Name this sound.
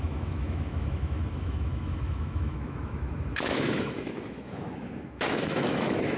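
machine gun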